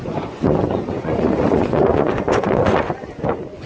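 Wind buffeting the microphone in uneven gusts, a rushing rumble that swells and dips.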